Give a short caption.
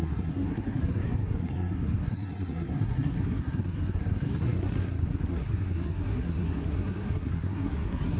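Motorcycle engine running under way, its pitch rising and falling several times as the rider accelerates and eases off, over a steady low rumble.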